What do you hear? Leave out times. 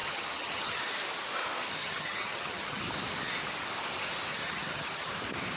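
Steady outdoor background hiss beside a creek.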